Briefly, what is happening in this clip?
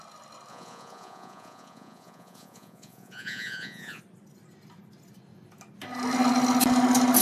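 Gouge cutting a spinning glued-up wood blank on a lathe: a steady rough scraping packed with fine ticks as shavings peel off.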